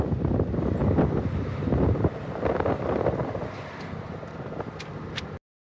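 Wind buffeting the phone's microphone over the running of a moving bus, with scattered rattles and knocks. It eases somewhat about two and a half seconds in and cuts off suddenly about five and a half seconds in.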